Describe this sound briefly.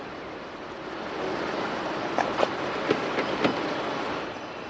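Car at the roadside: steady vehicle and road noise with a few sharp clunks.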